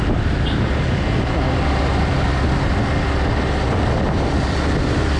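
Motorcycle engine running steadily as the bike is ridden, with wind and road noise.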